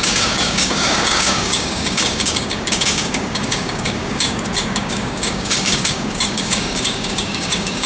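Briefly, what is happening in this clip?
Bowstring serving jig spun by hand around the string, winding serving thread onto it: a continuous run of irregular light clicks and rattles.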